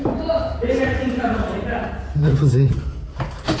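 People talking: voices run through the whole stretch, with a louder, lower voice about two and a half seconds in and again at the very end.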